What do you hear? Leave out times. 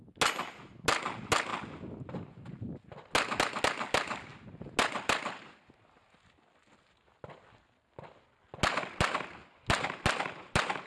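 A competition pistol fired in quick strings of several shots during a USPSA/IPSC stage run.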